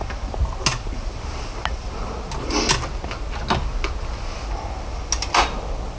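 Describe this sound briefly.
Sharp metallic clacks and clicks of an over-and-under shotgun being handled between shots.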